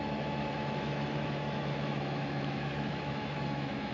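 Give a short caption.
John Deere 3046R compact tractor's diesel engine running under load with its 72-inch mid-mount mower deck engaged, cutting tall grass, with a steady whine over the engine.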